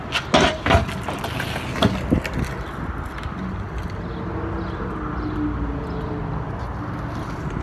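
Havoc Descendant stunt scooter landing on concrete as the rider drops off a ledge: two sharp clacks of wheels and deck about half a second apart, the second the loudest, then a few lighter knocks as it rolls on.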